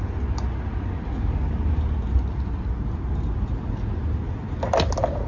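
Small model steam-outline locomotive running slowly along the track with a low steady rumble, then a sharp clatter of clacks about five seconds in and another just before the end as it buffers up against the mail van and couples on.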